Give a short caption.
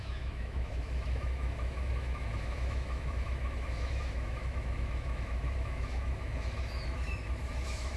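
Heavy truck's diesel engine running steadily at low revs while the rig is edged into place.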